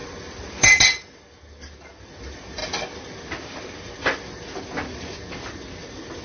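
Metal fork clinking and scraping against a stainless-steel couscoussier steamer basket as steamed vermicelli is fluffed, with one loud clatter about half a second in, then scattered lighter knocks of the metal basket being handled.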